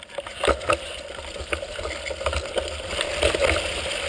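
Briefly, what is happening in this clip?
Mountain bike ridden through wet mud and puddles.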